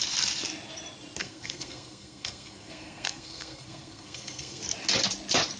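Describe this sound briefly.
Plastic basket-weaving wire being pulled through and wrapped around a woven basket's rim by hand: scattered clicks and crinkly rustles of plastic.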